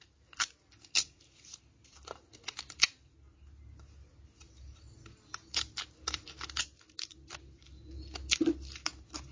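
Knife blade scraping and cutting the fibrous outer layer off an oyster nut seed as it is peeled by hand: short, irregular scrapes and clicks, coming thickest a little past the middle.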